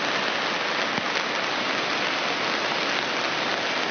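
Steady, continuous rain falling close around the microphone: an even hiss that holds level throughout.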